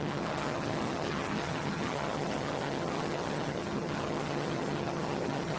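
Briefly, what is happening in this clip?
Loud, steady rush of wind over the camera's microphone during a tandem skydive freefall, the air tearing past the falling pair.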